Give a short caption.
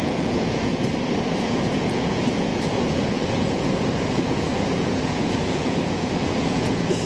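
Interior of a Montreal Metro MR-63 rubber-tyred subway car running through the tunnel.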